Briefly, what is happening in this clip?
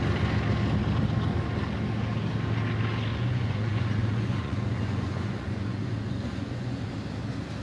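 BNSF ES44C4 diesel-electric locomotives working as mid-train helpers pass close by with a steady low engine drone. The drone eases off as they move away, and double-stack intermodal well cars roll past with continuous wheel-on-rail noise.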